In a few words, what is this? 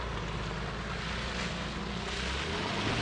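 car engine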